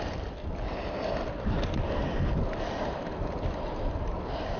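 Wind buffeting the camera microphone of a road bike riding along a country lane, a steady rushing rumble that surges louder about one and a half seconds in and again near the end.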